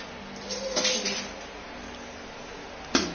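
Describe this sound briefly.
Stainless-steel serving spoon clinking and scraping against steel vessels and a steel plate as rice is served. There are a few scattered clinks.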